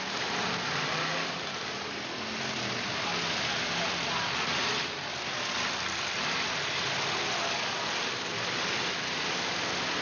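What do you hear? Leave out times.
Demolition derby cars' engines running and revving, overlapping one another, under a steady wash of crowd noise and background voices.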